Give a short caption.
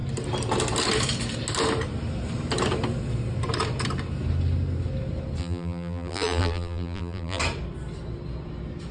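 Metal crank of a coin-operated capsule toy vending machine being turned, giving a series of sharp clicks and clunks.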